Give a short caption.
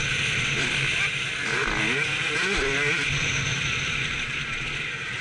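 Motocross dirt bike engine heard from on board the bike, revving up and falling back over and over as the rider accelerates, shifts and rolls off for corners.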